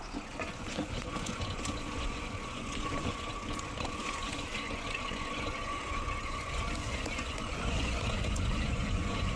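Mountain bike riding over a rough dirt trail: steady tyre and trail noise with scattered clicks and rattles, and a low wind rumble on the microphone that grows stronger about seven and a half seconds in.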